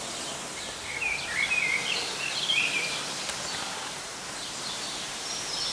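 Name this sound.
bird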